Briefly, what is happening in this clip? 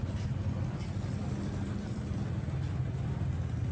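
Small river ferry's engine running steadily at idle while moored at the landing, mixed with motorbike engines as riders drive off the ramp, with occasional clicks and knocks.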